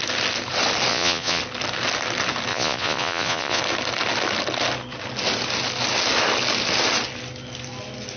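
A thin clear plastic bag crinkling and rustling as folded cotton trousers are pulled out of it through a tear. It is loudest near the end and stops about a second before the end.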